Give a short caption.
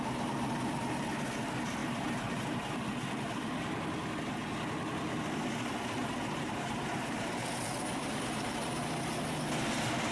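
1970 Pontiac GTO's 455 V8 running at idle and low speed, a steady engine note with no hard revving.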